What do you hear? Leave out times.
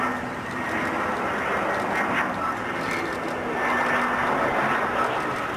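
Airbus A320's twin jet engines at approach power as the airliner comes in low to land: a steady rumble with a high whine holding a couple of fixed tones.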